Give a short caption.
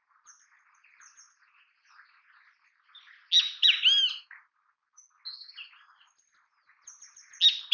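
Great kiskadee calling.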